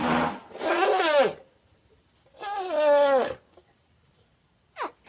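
Baby elephant calling: three cries, each about a second long and falling in pitch, then two short, sharply falling squeaks near the end.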